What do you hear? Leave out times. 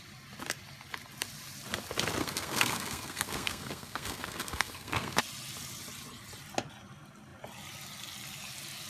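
Sliced meat sizzling and frying on the hot grill plate of a hot sandwich maker.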